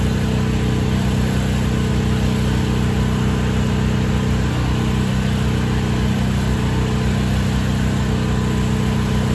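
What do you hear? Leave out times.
Pressure washer engine running steadily with an even drone.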